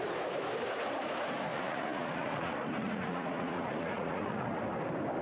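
F-35 fighter jet passing overhead, its single F135 afterburning turbofan giving a loud, steady jet noise.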